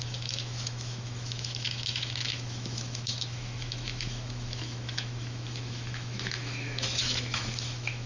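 Tiny Yorkshire terrier puppy's paws pattering and scratching on a puppy training pad: irregular soft crinkles and clicks, over a steady low hum.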